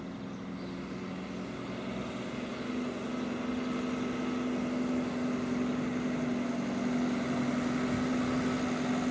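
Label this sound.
tractor engine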